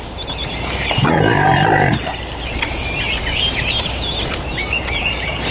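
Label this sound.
pig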